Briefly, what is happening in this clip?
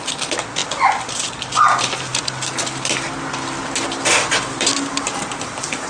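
Hollow plastic ball-pit balls clicking and crackling irregularly as two poodle puppies bat, bite and scatter them in play.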